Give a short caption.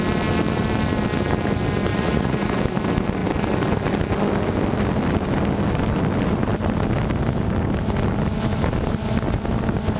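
DJI Phantom 2 quadcopter's propellers and motors running with a steady hum, picked up close by the onboard camera, with wind buffeting the microphone.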